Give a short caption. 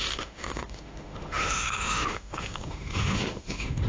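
Close-miked chewing of crisp apple pieces: a steady run of small wet crunches and mouth clicks.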